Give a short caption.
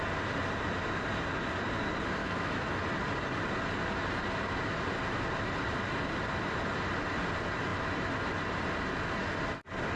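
Cockpit noise of a Cessna Citation M2 in flight: a steady, even rush of airflow and its twin Williams FJ44 turbofans.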